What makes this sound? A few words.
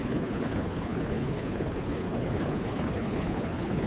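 ocean surf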